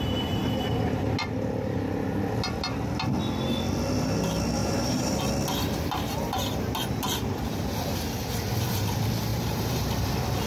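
Steel spoon clicking and scraping on a hot flat iron tawa as butter and pav bhaji masala are spread around it, with sizzling. Most of the clicks come between about one and a half and seven and a half seconds in.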